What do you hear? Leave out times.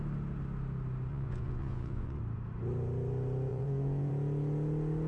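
Subaru BRZ's flat-four engine with catless headers and a cat-back exhaust, heard from inside the cabin while driving on a fresh stage 2+ tune. The note holds steady.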